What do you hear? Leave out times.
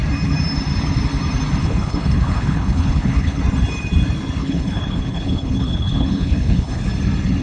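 Freight train rolling past: a steady low rumble of railcars on the rails, with a couple of brief faint wheel squeals.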